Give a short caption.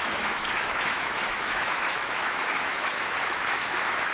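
Concert-hall audience applause, starting suddenly and holding steady.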